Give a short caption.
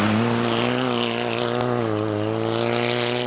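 A rally car's engine held at high revs as the car slides on the ice.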